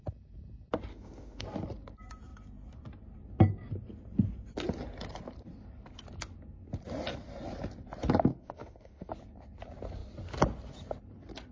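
Handling noise of a laptop being taken from a fabric sleeve and set up on a hard table: rustling of the sleeve with sharp knocks and clicks of the laptop against the tabletop. It cuts off suddenly near the end.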